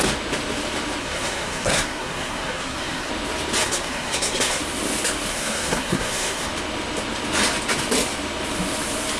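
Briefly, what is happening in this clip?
Model-kit boxes being handled off to the side: scattered short knocks and rustles as boxes are shifted and set down, about half a dozen sharp knocks over a steady room hum.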